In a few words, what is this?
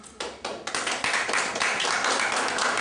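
applause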